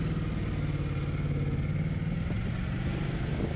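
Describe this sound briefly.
Ducati motorcycle engine running at low speed as the bike rides along, with a steady rush of wind and road noise.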